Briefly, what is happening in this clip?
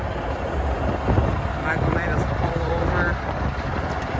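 A muffled stretch.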